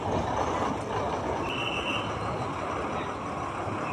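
Bus stand traffic noise: a steady din of idling and passing buses, with one short high-pitched beep a little before halfway.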